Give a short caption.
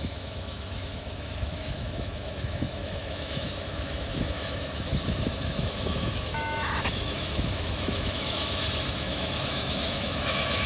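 Norfolk Southern diesel-electric locomotives pulling a freight train out of a railroad tunnel. Their low engine rumble grows steadily louder as they approach.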